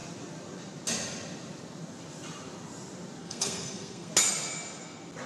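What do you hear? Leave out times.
Metal gym weights clanking: four sharp metallic clanks with a short ring.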